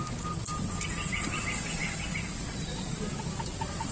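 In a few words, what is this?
bird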